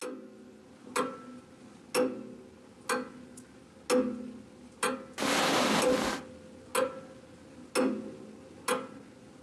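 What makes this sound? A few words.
ticking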